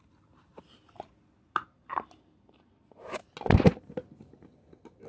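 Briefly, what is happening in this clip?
Plastic slime tubs and lids being handled: a few sharp clicks and crackles.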